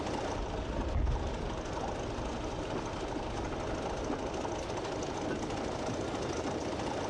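OO gauge model Sentinel shunting locomotive running slowly on the track, its small electric motor and wheels making a steady whirring rattle as it draws a tank wagon. A single low thump about a second in is the loudest moment.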